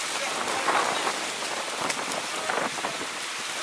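Water splashing from several water polo players swimming hard across the pool, a steady noisy wash with small surges.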